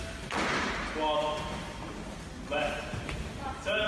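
A drill squad's feet stamping down together once, about half a second in: a single sharp crash that rings on in the large hall. Short shouted drill calls follow, about a second and a half apart.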